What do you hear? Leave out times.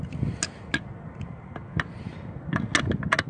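Channel-lock pliers clicking and scraping against the bolts of a steel photo-eye bracket as they are checked for tightness: a string of sharp, separate metallic clicks over a low rustle.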